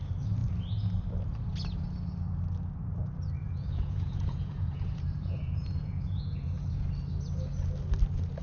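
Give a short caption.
Small birds chirping.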